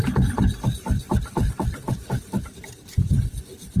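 A small wire brush scrubbing the copper commutator of a tractor starter's armature in quick, repeated short strokes, about six a second, with a brief pause a little under three seconds in. The strokes are cleaning dirt off the commutator bars.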